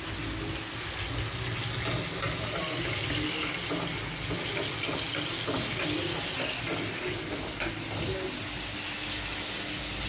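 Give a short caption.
Tomato pieces sizzling as they are stir-fried in a frying pan, a steady hiss with a few light clicks of the utensil against the pan.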